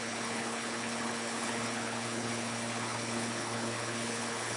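Leaf blower mounted on a plywood hovercraft, running steadily to blow lift air under the nylon skirt: a constant rushing of air over a steady motor hum.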